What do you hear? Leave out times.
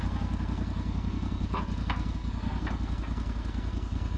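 Honda gasoline engine of a Big Red Special Edition portable band sawmill running steadily, with a few light knocks and clatter scattered through it.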